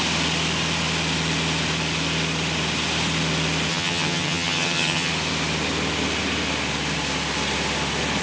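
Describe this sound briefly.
Cessna 150's four-cylinder Continental O-200 engine and propeller droning steadily, heard from inside the cabin in flight.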